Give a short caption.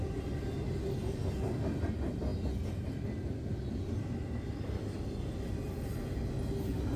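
Intermodal freight train's double-stack well cars and trailer flatcars rolling past at a grade crossing: a steady heavy rumble with the clickety-clack of steel wheels over the rail joints.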